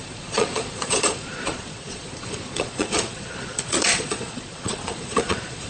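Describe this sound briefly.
Scattered faint clicks and taps of a video card's metal backplate bracket being worked against a PC case's expansion-slot opening.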